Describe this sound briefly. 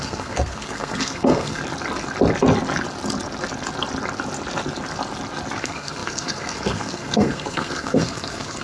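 Chicken curry in coconut milk simmering and bubbling in a pan.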